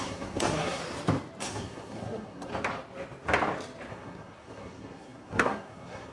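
Foosball game in play: sharp knocks of the ball against the table's figures and rods as it is passed and struck, with rods sliding and bumping. The loudest hits come about one and a half, three and a half and five and a half seconds in.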